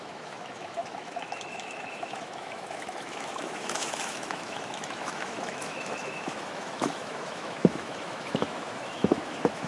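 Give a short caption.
A small woodland creek trickling over rocks.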